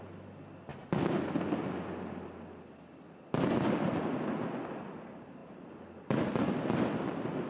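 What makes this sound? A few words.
fireworks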